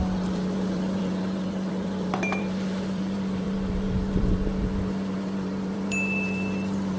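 Small electric motor of a homemade mini tractor running with a steady hum while it pulls a chained block. Short metal clinks and rattles sound over it, and a brief high ringing ding comes about six seconds in.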